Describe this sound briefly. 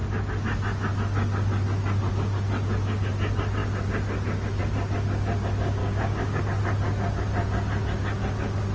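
Brienz Rothorn Bahn steam rack locomotive working hard uphill: its exhaust blasts come in a fast, even rhythm over a steady low hum.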